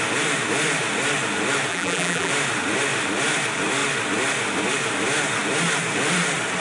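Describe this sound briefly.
Dallara F3 394 Formula 3 racing engine running during warm-up, with its oil pressure being checked. It runs loud and steady with the revs wavering slightly.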